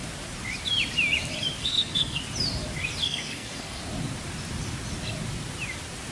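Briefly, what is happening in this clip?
Steady rain hiss with an uneven low rumble beneath it. Small birds chirp in quick runs of short, high notes.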